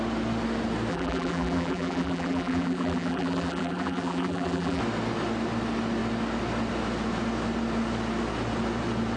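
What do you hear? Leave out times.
Steady hum of a Hankyu 1300 series train standing at an underground platform, its air conditioning and electrical equipment running: a low drone with a few steady tones and an even hiss above.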